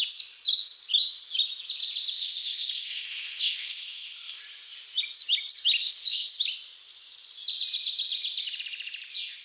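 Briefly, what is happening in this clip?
A small songbird singing.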